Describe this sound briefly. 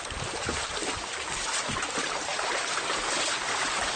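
Lake water lapping and splashing against rocks and a wrecked wooden raft, a continuous uneven sloshing that swells and eases.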